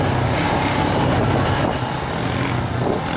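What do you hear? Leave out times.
Four-wheeler (ATV) engines running along a trail, the engine pitch rising and falling repeatedly as the throttle opens and closes.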